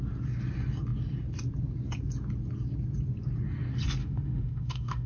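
A man chewing and biting into a baked chicken wing held close to the microphone, with sharp mouth clicks scattered through, over a steady low hum.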